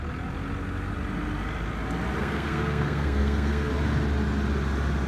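Kubota's diesel engine running, its low hum growing louder about three seconds in as the machine works.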